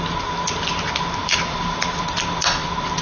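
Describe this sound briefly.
Paper wrapper being peeled and torn off a soft pastel stick: a run of small, crisp paper snaps and crackles at irregular moments.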